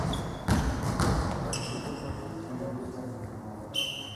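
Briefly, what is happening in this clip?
Indoor volleyball sounds between rallies.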